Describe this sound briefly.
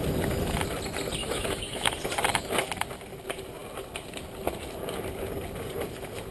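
Mountain bike running downhill over dirt and loose stones: tyres rumbling and crunching.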